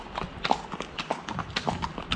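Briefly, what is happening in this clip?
Hooves of two horses, a KWPN gelding and the horse ahead of it, walking on an asphalt street: a steady, brisk clip-clop of hoof strikes.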